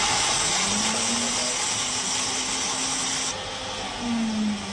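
Countertop blender running at full speed, grinding brittle liquid-nitrogen-frozen salmon pieces into powder. It starts abruptly, with a loud grinding hiss and a motor hum that wavers in pitch. The hiss thins out about three and a half seconds in.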